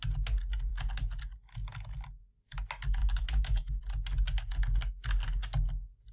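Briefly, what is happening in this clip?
Typing on a computer keyboard: a few single clicks.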